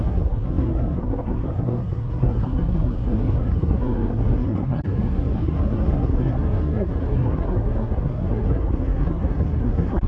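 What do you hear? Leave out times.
Wind rushing over the microphone of a motorcycle moving at speed, with engine and road noise as a steady rumble beneath.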